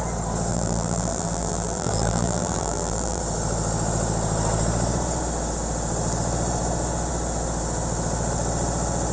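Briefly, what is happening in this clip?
Diesel engine of a tracked crawler carrying an almond harvester, running steadily at working speed. The continuous almond dehusker clatters and hulled almonds rattle into the bin.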